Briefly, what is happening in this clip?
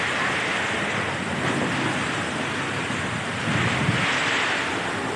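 Heavy typhoon rain and wind.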